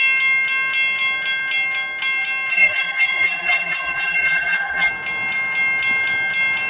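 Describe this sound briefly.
Grade-crossing warning bells ringing rapidly.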